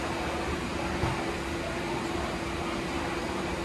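Steady background noise of a food hall with a constant hum running under it, and a single short knock about a second in.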